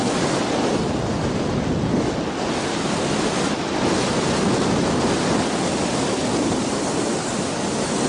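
Wind rushing over the microphone mixed with skis sliding and scraping over packed snow while skiing downhill: an even, continuous rush with no break.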